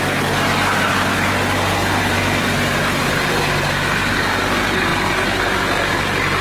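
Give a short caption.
Heavy boat engine running with a steady hum, over a loud wash of rushing water.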